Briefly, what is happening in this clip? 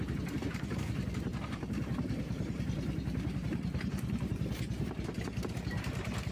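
Small motorcycle-type engine of a motorised rail lorry running steadily under way, a constant pulsing engine note with some light rattling clicks.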